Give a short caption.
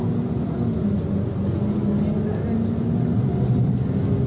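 City bus driving, heard from inside the passenger cabin.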